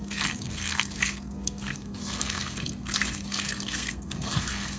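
A hand squelching raw prawns through a wet masala paste of chilli powder, spices, vinegar, oil and water in a bowl, coating them: a run of irregular wet smacks and squishes over a faint steady hum.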